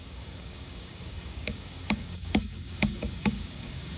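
Low steady rumble with a quick run of about six sharp clicks or taps, irregularly spaced, through the second half.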